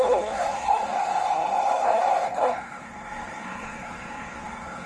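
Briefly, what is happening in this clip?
LNER A4 steam locomotive 60007 Sir Nigel Gresley hissing steam steadily.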